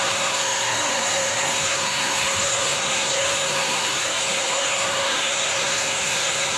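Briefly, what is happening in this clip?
BISSELL CrossWave wet/dry vacuum-mop running steadily as it scrubs and vacuums a sealed hardwood floor: a steady motor whine over a rushing hiss.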